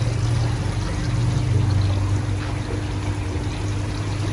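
Water pouring and trickling steadily into an aquarium, as from a filter return, over a steady low hum.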